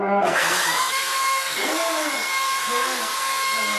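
Electric hair dryer switched on about half a second in: its motor spins up quickly, then runs with a steady whine over a loud rush of air.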